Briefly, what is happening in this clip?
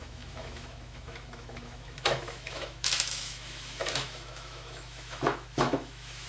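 Handling of a 1:16 RC short course truck's body: the metal body clips are pulled from their posts and the thin plastic body shell is lifted off the chassis, giving a handful of separate sharp clicks and light plastic knocks.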